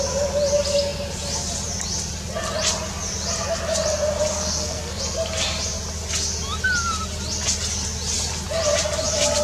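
Birds chirping in quick repeated short calls that fall in pitch, over a steady low hum. A wavering mid-pitched tone sounds at times.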